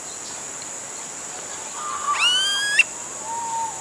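A bird gives one rising, whining call about two seconds in, ending in a sharp click, followed by a short, softer whistle near the end. A steady high insect drone runs underneath.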